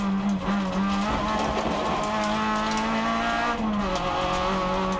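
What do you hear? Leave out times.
Rally car's newly fitted engine heard from inside the cabin, held at high revs under load. The note dips sharply and climbs back several times as the driver lifts and changes gear.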